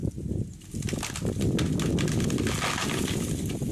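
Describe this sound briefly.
African elephant tearing branches from a tree: repeated sharp cracks and snaps of breaking wood.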